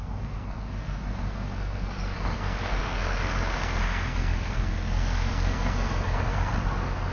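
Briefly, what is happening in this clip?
Outdoor ambience field-recorded with an XY pair of sE8 small-diaphragm condenser microphones.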